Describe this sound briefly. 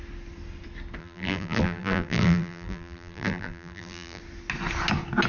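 Plastic windscreen cowl (scuttle) panel of a Renault Mégane II being pressed and fitted back into place by hand: irregular bursts of plastic rubbing, scraping and clicking, with a faint steady hum underneath.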